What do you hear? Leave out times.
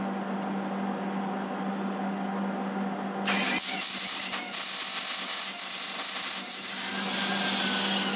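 Hobart 110-volt MIG welder laying several short welds.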